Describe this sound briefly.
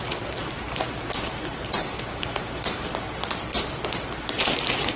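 Plastic bag crinkling and rustling in several bursts while fried beans are shaken into a ceramic bowl, with a few light ringing clinks against the bowl.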